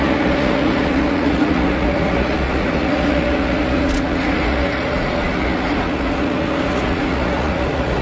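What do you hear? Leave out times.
Diesel-hauled passenger train moving slowly along the line: a steady rumble of locomotive and wheels.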